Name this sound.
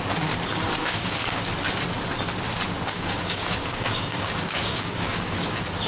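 insect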